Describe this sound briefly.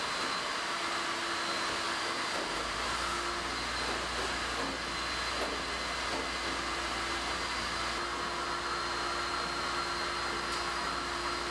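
Steady mechanical noise and hum of commercial laundromat washers and dryers running.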